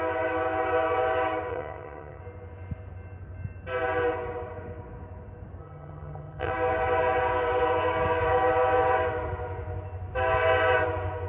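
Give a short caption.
An EMD SD70ACe diesel locomotive's multi-chime air horn sounds seven blasts of mixed length: long, short, long, short, medium, short, and a final long blast. A steady low rumble underneath grows louder as the train approaches.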